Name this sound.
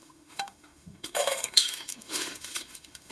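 dog bowl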